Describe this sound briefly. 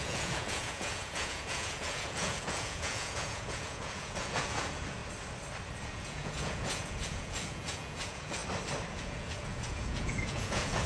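Triple Crown RoadRailer freight train rolling past, its steel wheels clacking over rail joints in a steady run of sharp clicks over a continuous rumble.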